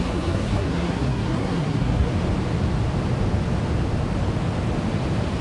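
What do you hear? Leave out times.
Ocean surf breaking and washing onto a beach: a steady, full roar of water, swelling slightly a few times as bigger waves break.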